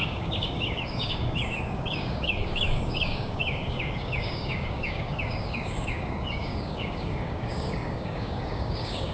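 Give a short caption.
A chorus of birds chattering with rapid, overlapping chirps, over a steady low rumble of wind noise.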